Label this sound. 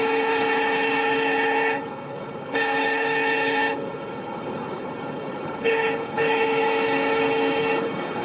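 train horn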